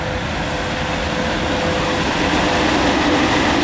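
VL80S electric locomotive hauling a freight train past, its running noise growing steadily louder as it comes by, with a steady hum running through it.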